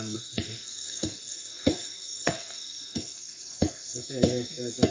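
Rainforest insects buzzing steadily in a high-pitched chorus, with a sharp click repeating evenly about every two-thirds of a second.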